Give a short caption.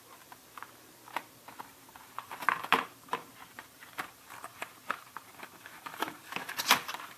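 Packaging of a small USB hub handled by hand: the cardboard box and a clear plastic bag rustling and crinkling, with many irregular clicks and taps.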